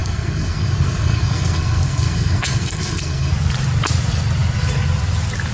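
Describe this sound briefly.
Outdoor background noise.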